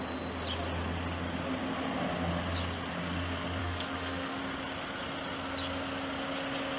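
A car engine idling steadily, a low hum with a constant tone over it that swells a little about one and a half to two and a half seconds in.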